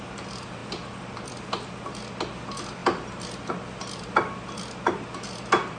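Hand wrench clicking as it works a bolt behind a brake rotor: sharp metallic clicks about every two-thirds of a second, growing louder, over a steady low hum.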